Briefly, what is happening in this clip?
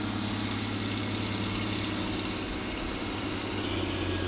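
Diesel engine of a tracked excavator running steadily at working throttle.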